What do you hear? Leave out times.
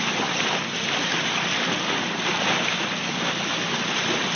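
Bow wave of a moving boat rushing and splashing, with wind buffeting the microphone and a steady low hum from the boat.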